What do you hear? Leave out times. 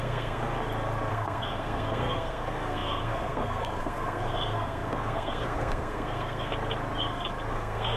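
Bristol Venturi 500 motorcycle engine running steadily at low revs while riding a loose dirt trail, with tyre and chassis noise over the rough ground and occasional sharp knocks from bumps, a few of them standing out above the engine.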